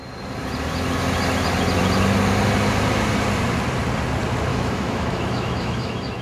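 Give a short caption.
Road traffic.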